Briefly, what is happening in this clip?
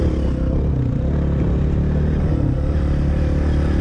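Honda CRF230F dirt bike's single-cylinder four-stroke engine running steadily while riding singletrack.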